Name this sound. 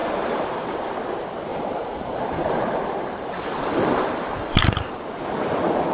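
waves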